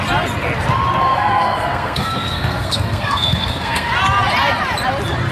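Busy indoor volleyball hall: voices and calls from players and spectators over a steady low rumble from the many courts, with one sharp ball hit about three seconds in.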